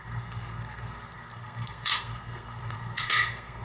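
Sharp metallic clicks from steel locking pliers being handled over a metal toolbox: one about two seconds in, then a quick double click just past three seconds.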